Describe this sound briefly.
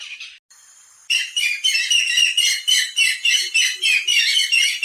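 Barred rail (sintar zebra) calling.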